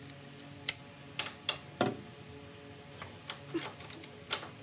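Torque wrench ratcheting in short, irregular strokes as the transmission mounting bolts are tightened: scattered sharp clicks, with a louder knock about two seconds in.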